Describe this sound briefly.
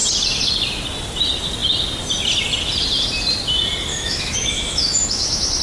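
Small songbirds singing in bursts of high chirps and fast repeated trills, over a low steady background rumble.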